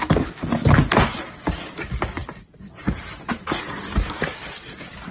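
Card-collector binder albums being handled in an open cardboard box: scraping, rustling and knocks as one album is lifted out, the loudest knock about half a second in.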